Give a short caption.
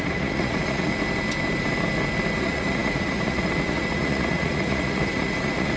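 News helicopter's engine and rotor drone, heard from inside the aircraft: a steady noise with a constant high tone over it.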